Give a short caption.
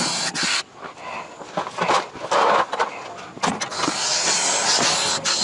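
Expanding polyurethane foam hissing out of its pressurised can as it is sprayed into a door-frame gap, in spurts.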